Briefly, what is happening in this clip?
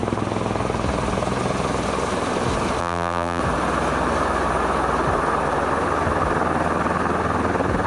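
Helicopter flying overhead.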